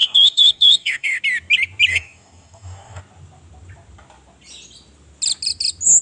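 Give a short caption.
Orange-headed thrush singing.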